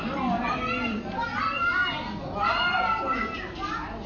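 Children's high-pitched voices chattering and calling out, with other people talking around them.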